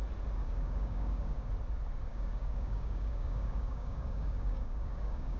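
Steady low rumble of a campervan driving along a road, heard from inside the cab: engine and tyre noise with no change in speed.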